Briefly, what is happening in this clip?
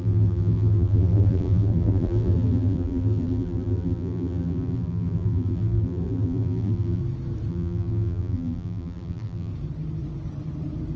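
Ferry engine droning, its pitch stepping up and down several times as the boat changes speed while coming in to dock.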